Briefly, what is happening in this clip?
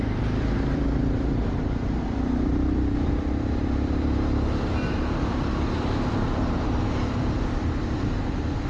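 Motorcycle engine running at a steady riding pace, with a low rumble of wind and road noise underneath.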